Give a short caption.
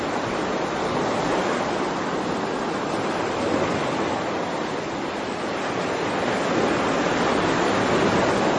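Ocean surf.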